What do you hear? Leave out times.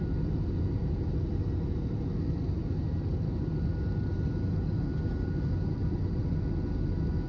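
Steady cabin noise inside an Airbus A320-216 airliner.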